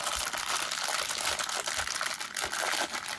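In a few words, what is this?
plastic bag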